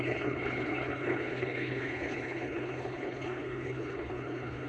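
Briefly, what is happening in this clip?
G-scale LGB model train, a long rake of coaches, rolling past on garden-railway track: a steady rumble of wheels on rail with a motor hum, slowly fading as the last coaches go by.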